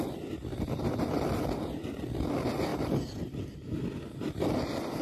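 Gas torch flame running with a steady rushing noise that swells and eases a little. It is held against spray foam impregnated with a fire-retardant mix to test whether the foam catches fire.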